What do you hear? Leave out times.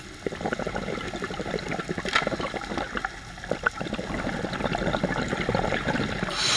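Scuba diver breathing through a regulator underwater.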